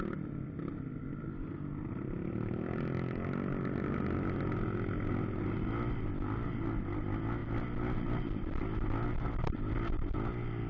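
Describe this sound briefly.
Trail motorcycle engine running under way on a dirt track.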